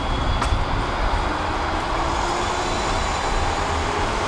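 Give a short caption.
Low-floor electric tram pulling away from the stop.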